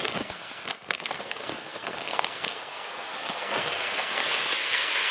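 Dry fish-feed pellets pouring from a bag into the metal hopper of an automatic fish feeder: a steady rattling hiss that builds about three seconds in, after scattered crackles of the bag being handled.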